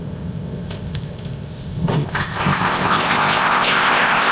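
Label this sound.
crowd applause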